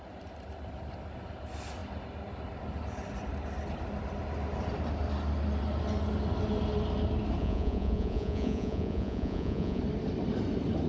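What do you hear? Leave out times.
Freightliner Class 66 diesel locomotive passing.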